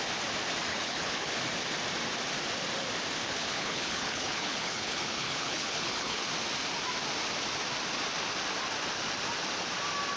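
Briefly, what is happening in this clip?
Shallow mountain stream rushing and splashing over rocks, a steady loud rush of water.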